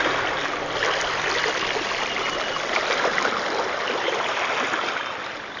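Running water of a stream, a steady rushing that starts abruptly and fades slowly over the last two seconds.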